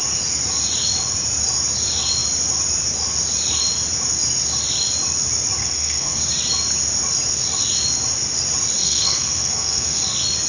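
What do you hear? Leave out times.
Steady high-pitched insect chorus.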